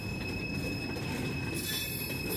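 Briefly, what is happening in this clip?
Freight cars of a mixed manifest train rolling past close by, with a steady rumble of wheels on rail. Wheel flanges squeal against the rail on and off.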